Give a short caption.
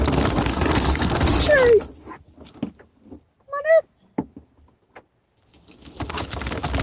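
Steady rushing noise of travel along a gravel road, wind and rolling wheels, in two long stretches that each cut off abruptly.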